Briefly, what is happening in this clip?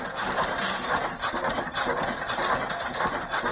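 1925 Hein 18 hp marine hot bulb engine running steadily, its regular knocking beat going on without a break.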